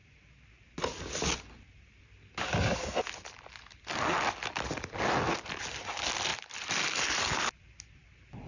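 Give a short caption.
Tissue paper and shredded paper packing filler rustling and crinkling as hands dig through a gift box.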